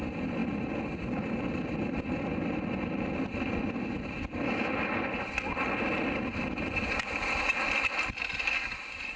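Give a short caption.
Steady rush of wind over the camcorder microphone and skis hissing on snow while skiing downhill.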